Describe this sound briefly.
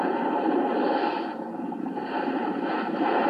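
Rushing noise of wind and sea aboard a sailing ship under way, swelling and easing.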